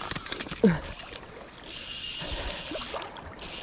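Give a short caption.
A fishing reel's drag paying out line in repeated short bursts, a ringing, ratcheting whine, as a hooked tarpon pulls against it.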